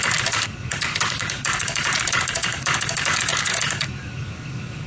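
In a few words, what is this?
computer keyboard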